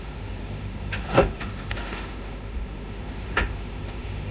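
Cookware clanking as a cast-iron skillet of vegetables is lifted off the stovetop and brought over an enamelled Dutch oven: a sharp clank about one and a half seconds in and another about three and a half seconds in, over a low steady hum.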